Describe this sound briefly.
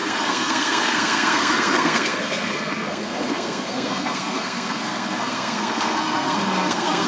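Road traffic passing on wet asphalt: motorcycles and cars go by with tyres hissing.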